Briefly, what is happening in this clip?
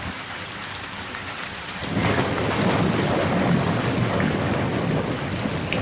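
Thunder rumbling over steady rain, with light drop patter.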